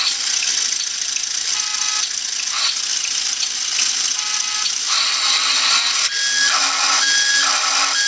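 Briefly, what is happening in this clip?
4WD toy RC rock crawler's electric drive motor and gearboxes whining as the wheels spin freely in the air, the pitch shifting as the throttle changes.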